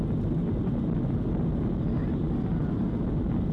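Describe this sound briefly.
Boeing 737-800's CFM56-7B turbofans at take-off power during the take-off roll, with the wheels rolling on the runway, heard from inside the cabin as a loud, steady, low rush of noise.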